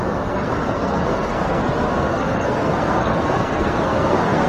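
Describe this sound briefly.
Rushing mountain stream, whitewater pouring over boulders.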